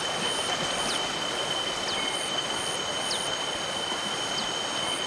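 Shallow river rushing steadily over rocks and gravel riffles, with a steady high insect whine and a high chirp pulsing about twice a second over it.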